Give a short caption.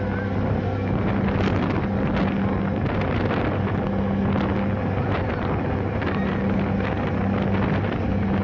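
Ferry's diesel engines droning steadily under way, a low hum with a pulsing overtone, heard on the open deck with wind buffeting the microphone.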